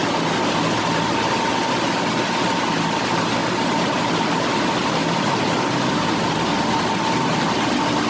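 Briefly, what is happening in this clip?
Steady background hiss and hum with a faint constant high tone, even throughout, with no distinct knocks or clicks.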